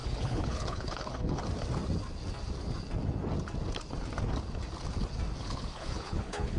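Downhill mountain bike ridden fast down a leaf-covered dirt trail: wind rushing over the microphone and a low rumble of tyres on the ground, with short knocks and rattles from the bike over bumps.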